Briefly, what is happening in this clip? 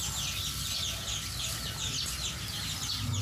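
Dry straw rustling and crackling as puppies shift about in it, a steady scatter of small crackles throughout, with a few soft low thumps.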